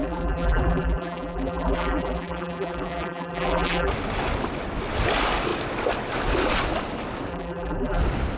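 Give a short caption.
Brown bear splashing through a rushing river after salmon.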